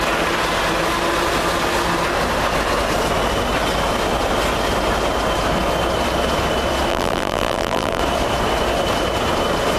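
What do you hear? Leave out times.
Sawmill machinery with a large circular head saw running, a loud steady mechanical din.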